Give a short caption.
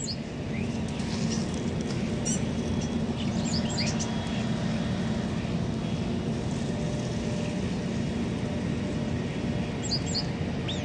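A flock of small birds in bare winter trees, chirping in short high calls over a steady low rumble.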